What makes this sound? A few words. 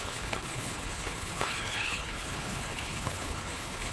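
rain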